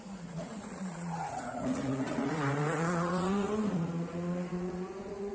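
Rally car engine approaching and passing at speed, its pitch dropping and rising again with gear changes. It is loudest about two and a half seconds in, then fades as the car pulls away.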